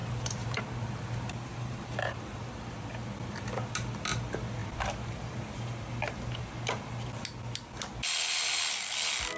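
Scattered light clicks and knocks of hand tools and parts as ignition coils are refitted onto a motorcycle engine, over a steady low hum. Near the end comes a brief hiss of about a second, and then the sound cuts off.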